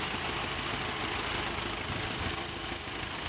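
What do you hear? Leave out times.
Fordson Model N tractor's engine running steadily under load as it pulls a plough through stubble.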